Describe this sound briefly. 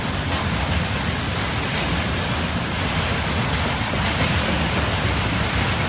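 Freight train of open gondola wagons and covered hopper cars rolling past close by: a steady rumble and clatter of steel wheels on the rails.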